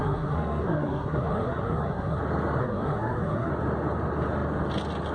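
Inside a car driving through a heavy downpour: a steady rush of rain on the car and tyres on the flooded road, over the low hum of the engine.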